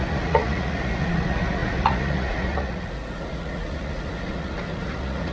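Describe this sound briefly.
Steady workshop machine hum with a few sharp clicks and knocks from crystal blanks and plates being handled.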